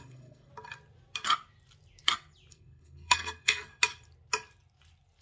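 A spoon clicking against an earthenware bowl of chaat as it is mixed: about seven separate clicks at uneven intervals, the loudest about three seconds in.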